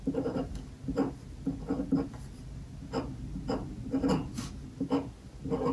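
Pen writing and drawing on paper: faint short scratching strokes, about two a second.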